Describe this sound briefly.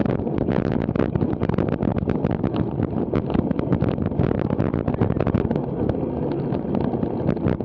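Wind buffeting the microphone while a cyclo-cross bike runs over bumpy grass and mud, its tyres and frame rattling with many small knocks.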